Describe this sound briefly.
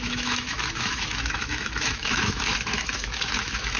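Plastic bag of garlic knots crinkling and crackling as it is handled and the bread is taken out.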